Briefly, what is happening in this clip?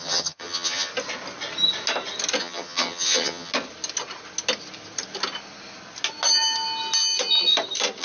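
Hand tools working suspension bolts under a car's front end: irregular metallic clicks and clinks of a wrench on a tight bolt.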